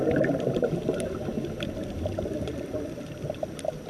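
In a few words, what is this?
scuba bubbles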